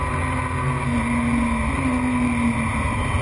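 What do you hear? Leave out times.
Race motorcycle engine at full racing load on track.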